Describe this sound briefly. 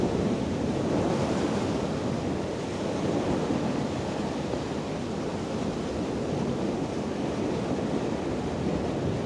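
Rough Black Sea surf breaking and washing over shoreline rocks.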